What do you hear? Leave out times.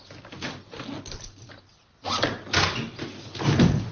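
A hard-shell suitcase being closed and handled.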